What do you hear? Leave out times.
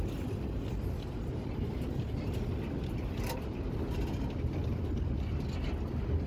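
Empty grain hopper wagons of a freight train rolling past at close range: a steady rumble and clatter of steel wheels on the rails, with scattered sharp clicks.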